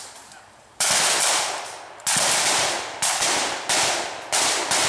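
Blank gunfire from reenactors' rifles: after about a second of lull, a string of roughly seven single shots at uneven intervals, each loud and trailing off in a long echo through the woods.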